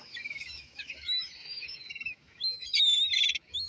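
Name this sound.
birds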